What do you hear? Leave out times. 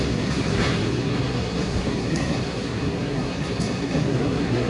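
A long container freight train of flat wagons loaded with JR containers passing steadily alongside the platform, its wheels running on the rails in a continuous, unbroken noise.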